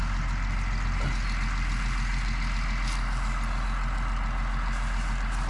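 A tractor engine idling steadily, a low, even hum that does not change.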